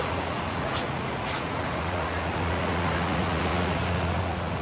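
Small ocean waves washing onto a sandy beach and breaking on a rock breakwater: a steady rushing surf noise. A low steady hum joins it about halfway through.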